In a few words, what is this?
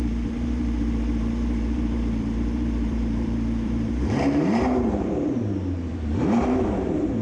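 car engine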